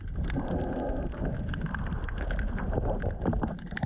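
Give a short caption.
Muffled underwater sound from a camera held in the sea: a dense low rumble of moving water, dotted with many small clicks and knocks.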